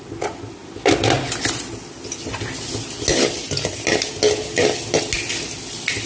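Steel ladle scraping and clinking against a metal kadai, stirring fenugreek seeds as they fry in hot sesame oil for a tempering, with a light sizzle under it. The clicks and scrapes come quickly from about a second in.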